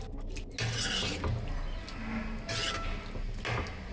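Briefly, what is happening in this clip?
Metal spoon stirring chicken pieces and yogurt in a non-stick frying pan: wet scraping with irregular clinks of the spoon against the pan.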